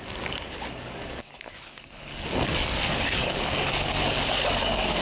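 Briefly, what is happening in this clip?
Winter street ambience picked up on a handheld camera.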